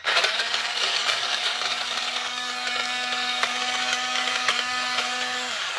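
Portable blender's motor running with a steady whine, chopping a thick basil and garlic pesto that has little liquid. It switches on just after the start and winds down with a falling pitch near the end.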